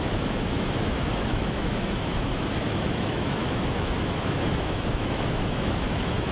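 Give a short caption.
Floodwater pouring over a dam spillway and churning through the rocky channel below: a steady, loud rush of whitewater, the dam overflowing after heavy rain.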